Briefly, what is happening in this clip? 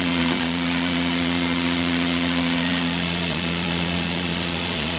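Light rain pattering.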